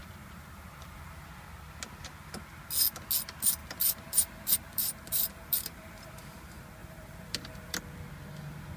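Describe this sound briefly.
Socket ratchet clicking as it spins out the 10 mm hex bolts of a car's plastic center-console panel.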